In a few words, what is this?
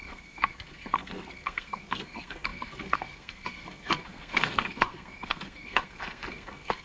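horse hooves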